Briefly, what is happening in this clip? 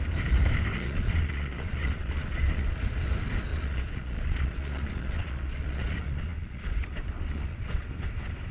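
Heavy wind rumble on the microphone of a board-mounted camera, with the hiss of water rushing past a windsurf board sailing at speed.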